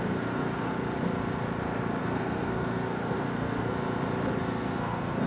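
Steady engine hum with a few steady tones over an even background noise.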